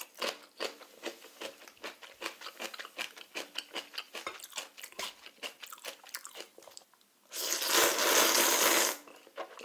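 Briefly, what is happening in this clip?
Close-up eating sounds of a person eating soupy spicy instant noodles.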